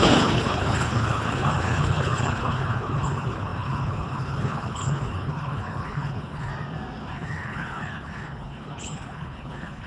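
Crows cawing over a steady background rush, with short calls scattered through.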